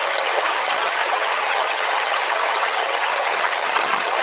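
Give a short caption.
Shallow brook running over stones: a steady rush of moving water.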